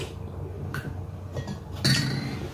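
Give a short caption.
Metal spoon clinking against a ceramic mug several times.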